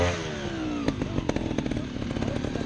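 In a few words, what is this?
motorcycle engine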